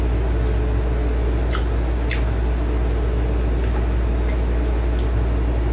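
Soft, wet chewing and lip-smacking clicks of someone eating pork and rice, a handful of them spread through, over a steady low hum.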